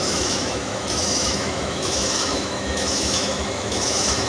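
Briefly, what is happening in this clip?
Hikari-25 label printing machine running.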